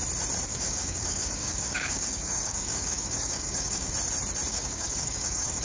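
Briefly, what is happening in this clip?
Engine running with its serpentine drive belt squealing steadily at a high pitch: the belt is slipping on its pulleys, which the owner puts down to hardened rubber in the belt's inner grooves.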